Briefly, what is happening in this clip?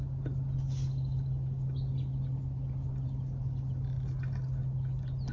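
A steady low hum with faint bird chirps and a few sharp clicks.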